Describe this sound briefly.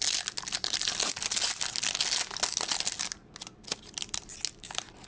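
Foil wrapper of a trading-card pack torn open and crinkled by hand.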